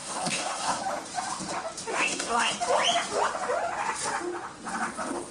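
Guinea pigs squeaking: a run of short, quick calls with several rising squeals (wheeks) about halfway through, the excited calling of guinea pigs expecting fresh vegetables.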